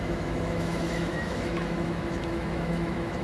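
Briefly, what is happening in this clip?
London Overground Class 710 electric multiple unit at the platform: a steady electric hum with a constant low tone over even background noise.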